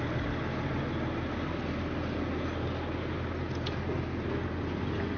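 Steady engine and road noise as a heavy container truck passes close alongside, a constant low rumble with no distinct knocks or revs.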